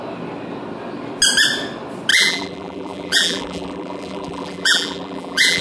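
Small terrier barking at a tennis ball held in front of it, in play. About six short, sharp, high-pitched barks, irregularly spaced, starting about a second in.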